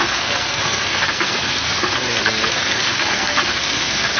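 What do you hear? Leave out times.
Torrential rain mixed with hail pouring down onto a flooded street, lawn and pavement: a dense, steady hiss.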